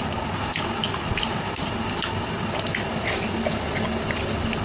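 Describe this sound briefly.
Close-miked chewing and mouth sounds of a person eating rice and curry by hand, with frequent small sharp clicks throughout.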